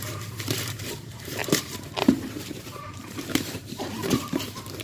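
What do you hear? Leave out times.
Plastic mailer bag crinkling and tearing as it is pulled open off a cardboard box.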